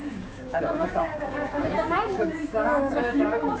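Several people talking at once: overlapping chatter of women's and men's voices, picking up under a second in.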